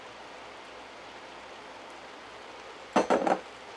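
Steady hiss of steak and vegetables sizzling in a pan on an induction cooktop. About three seconds in, a brief clatter of three or four quick knocks as the glass mixing bowl is set down on the wooden board.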